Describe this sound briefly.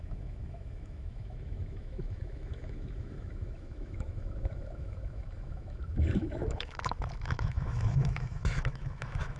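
Sea water heard on an underwater camera: a faint steady hum while submerged.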